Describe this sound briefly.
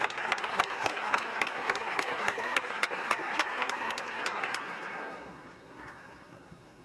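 Theatre audience applauding.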